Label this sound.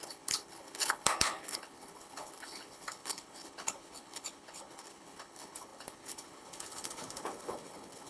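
lathe chuck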